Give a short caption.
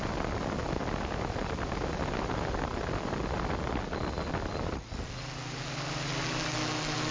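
Wind rushing over the microphone of a camera aircraft in flight, with a steady low rumble.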